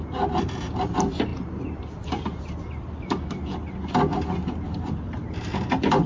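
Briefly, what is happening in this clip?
Needle-nose pliers working at the plastic trim clips and trim panel on the underside of a 2014 Toyota Camry's trunk lid, giving scattered clicks and knocks.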